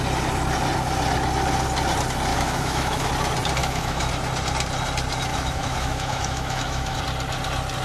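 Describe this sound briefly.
Tractor's diesel engine running steadily, with a deep, even hum.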